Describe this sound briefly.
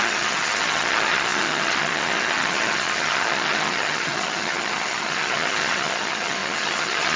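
Small waves breaking on a sandy beach and washing around rock breakwaters, with wind: a steady rushing wash that swells and eases gently.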